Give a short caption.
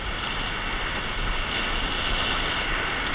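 Whitewater rapids rushing and splashing against a kayak as it runs through them. The noise of the water is steady.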